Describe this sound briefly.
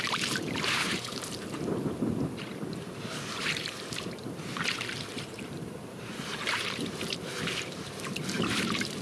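Shallow river water splashing and sloshing in irregular bursts as a hoop fishing net is swished and dipped to let small caught fish go.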